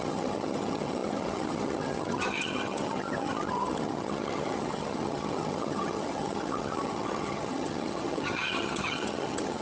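Birds giving short high calls twice, about two and a half seconds in and again near the end, with a few sharp clicks, over a steady outdoor background hiss.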